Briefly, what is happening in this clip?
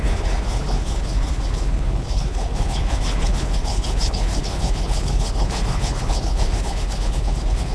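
Soft ebony pencil shading on drawing paper.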